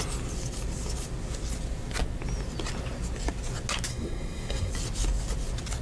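Bowman baseball cards flicked one after another off a hand-held stack: faint scattered clicks and rubs of card stock sliding over card stock, with one sharper click about three and a half seconds in.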